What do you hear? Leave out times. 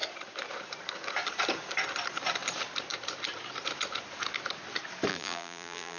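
Irregular small metallic clicks, ticks and light knocks of metal parts being handled and worked.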